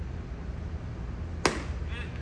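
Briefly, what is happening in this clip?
A pitched baseball hitting the catcher's leather mitt.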